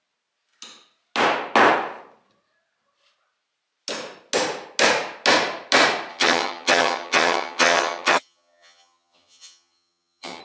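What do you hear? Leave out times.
A hammer driving nails into old pine fence boards. A couple of single blows come first.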